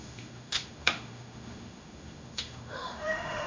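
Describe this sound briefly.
Fork and knife clicking and scraping on a dinner plate, with chewing between the sharp clicks.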